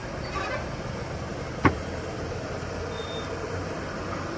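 Steady noise of a wide pan of Manchurian balls bubbling and frying in oily gravy over a burner, with one sharp knock about two seconds in.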